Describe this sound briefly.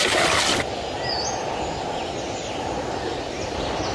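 Outdoor ambience.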